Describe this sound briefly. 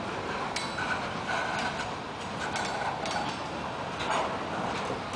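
Loaded freight cars of a long CSX train, a tank car and a string of steel-coil cars, rolling past: a steady rumble of steel wheels on rail broken by irregular clicks and clacks as the wheels cross rail joints.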